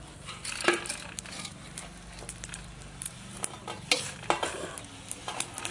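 Steel ladle scraping and knocking against a large aluminium cooking pot as a whole cooked chicken is levered out of it, with several sharp metallic clinks, the loudest about a second in and around four seconds in.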